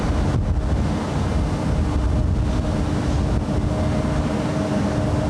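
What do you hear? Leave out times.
Steady low rumble of gusty wind on the microphone, with the distant steady hum of a Boeing 747's jet engines at taxi power.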